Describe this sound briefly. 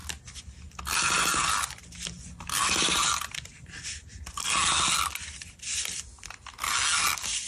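Liquid glue bottle squeezed while its tip is dragged across the back of a cardstock panel.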